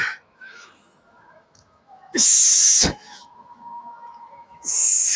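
A man's forceful breaths out through the mouth as he pushes through repetitions on a tricep dip machine: a short voiced grunt-breath at the start, then two loud hissing exhales about two and a half seconds apart.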